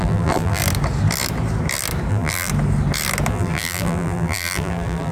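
Hand socket ratchet clicking through about seven quick strokes, a little under two a second, as it tightens the nut on a car battery's terminal clamp.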